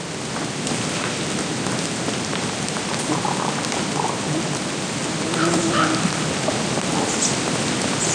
Redwood Forest After Rain, Humboldt County, California